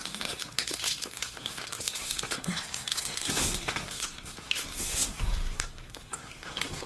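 Small wrappers on individually wrapped hard candies being twisted and pulled open by hand: a continuous run of quick crinkles and crackles.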